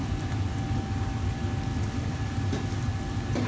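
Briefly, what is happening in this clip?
Steel ladle knocking against a wok half a dozen times.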